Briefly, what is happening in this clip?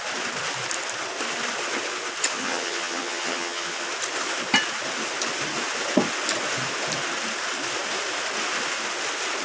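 Eating by hand: a few short wet clicks and smacks of chewing and handling sticky rice.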